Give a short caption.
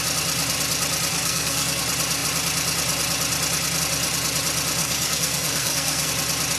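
Truck engine running steadily, a low even pulsing drone that holds one pitch with no revving.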